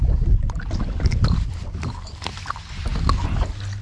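Low rumble and water noise on a boat at sea, with many short clicks and knocks as a freshly caught gray triggerfish is handled at the rail.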